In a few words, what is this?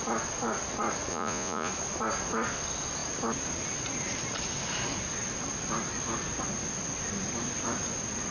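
duck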